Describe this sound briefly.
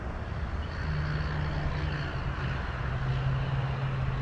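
A large road vehicle's engine drone swelling as it passes.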